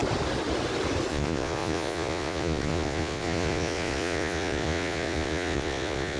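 Wind buffeting the microphone in irregular low gusts, over a steady rush of surf breaking on a rocky shore.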